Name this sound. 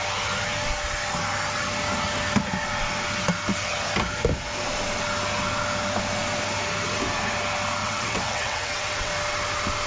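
vacuum cleaner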